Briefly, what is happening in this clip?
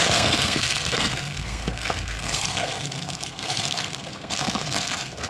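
Plastic air-bubble packing wrap crinkling and crackling as it is handled and pulled out of a cardboard box.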